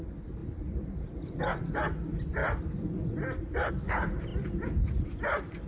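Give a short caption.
Dog barking over and over, in quick runs of several barks with short gaps between.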